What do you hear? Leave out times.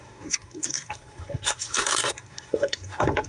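Scattered small knocks, clicks and rustles of a fish being unhooked and handlines being worked aboard a small wooden boat.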